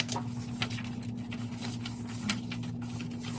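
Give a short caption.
Sheets of printed paper being handled and shuffled, with many faint rustles and crinkles, over a low steady hum.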